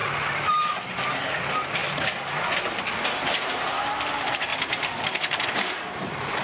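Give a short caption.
Automated side-loader garbage truck working a curbside pickup: its diesel engine revs up and down again and again as the hydraulic arm cycles.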